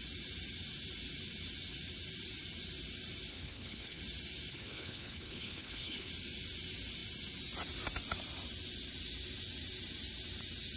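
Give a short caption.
Western diamondback rattlesnake rattling its tail.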